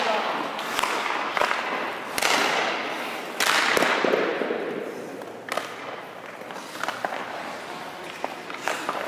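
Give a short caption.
Hockey skate blades scraping and carving across rink ice in hard pushes and stops, with scattered sharp knocks of sticks, pucks and goalie pads.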